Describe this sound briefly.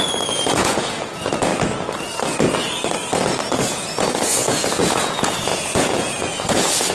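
New Year's Eve fireworks: dense crackling and popping of firecrackers and rocket bursts.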